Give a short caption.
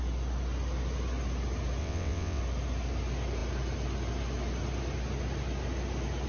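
Chevy 350 small-block V8 running at idle on a fresh set of spark plugs, steady and even.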